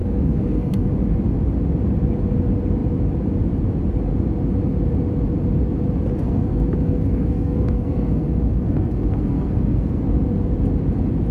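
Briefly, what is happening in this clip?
Steady roar of a jet airliner's engines and rushing air heard inside the passenger cabin during the descent to land, with a faint steady tone in it.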